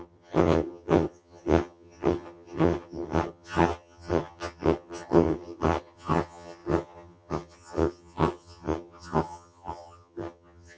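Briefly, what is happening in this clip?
Frozen ice cubes being bitten and chewed.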